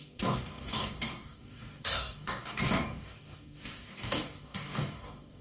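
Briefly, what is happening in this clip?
Metal spoon and stainless-steel pots and mesh strainer clinking, scraping and knocking together in irregular clusters, as wet ground sprouted-wheat mash is poured and pressed through the strainer to draw off its sweet juice for samanak.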